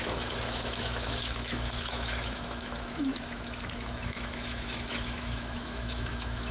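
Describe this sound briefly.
Evaporated milk pouring from a can in a thin, steady stream into a pan of thick creamy sauce.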